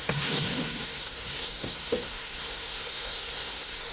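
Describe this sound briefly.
Pork and bacon sizzling steadily in hot oil in a Dutch oven.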